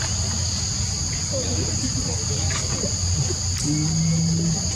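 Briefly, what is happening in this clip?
Insects calling steadily: a faint, continuous high-pitched drone in two unbroken tones.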